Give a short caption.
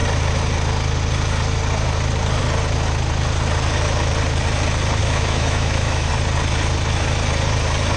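4x4 pickup truck engine idling steadily: a deep, even drone that holds unchanged throughout.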